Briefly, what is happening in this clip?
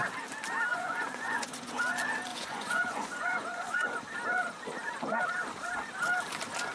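A large flock of geese honking, many short calls overlapping in a continuous chorus.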